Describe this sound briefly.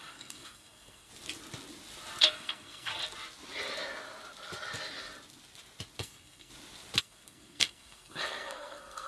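Flatbread baking in a clay pit oven: scattered sharp clicks and knocks as dough is set against the hot oven wall, with a soft sizzling hiss that comes and goes.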